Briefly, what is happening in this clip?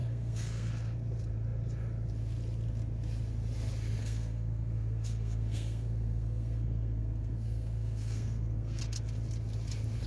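Steady low hum of a Chevrolet Traverse SUV's engine heard from inside the cabin while it is backed slowly out in reverse, with a few light clicks.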